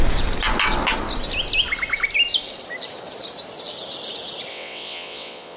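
Wine glasses clinking together in a toast, a few quick high-ringing chinks about half a second in. Then birds sing in the background: chirps and short rapid trills, fading out near the end.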